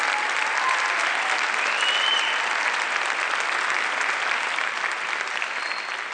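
A concert audience applauding, with a few short calls over the clapping. The applause begins to die down near the end.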